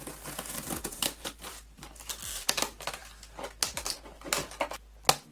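Scissors slitting the packing tape along the top seam of a cardboard box: irregular scraping, tearing and clicking as the blade cuts through tape and drags over cardboard, with one sharp knock a little before the end.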